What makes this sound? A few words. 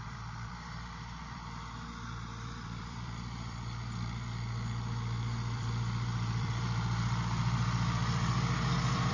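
tractor engine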